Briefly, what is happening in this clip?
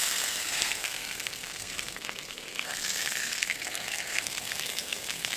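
Meat fat sizzling and crackling in a hot non-stick frying pan as the fat edge is rendered down.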